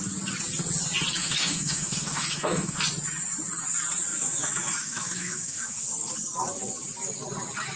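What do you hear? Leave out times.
Steady high-pitched insect chorus that starts abruptly and carries on throughout.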